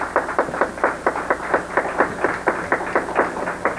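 Steady, even hand clapping in a quick rhythm, about five claps a second.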